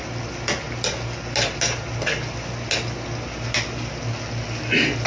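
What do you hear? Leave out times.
Serving spoon knocking and scraping against a non-stick frying pan while stirring chicken and pineapple in sauce.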